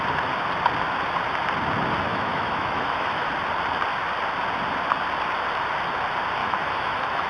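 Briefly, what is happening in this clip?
Steady rain falling on the nest sticks and surrounding leaves, a constant hiss with a few sharper drop ticks now and then.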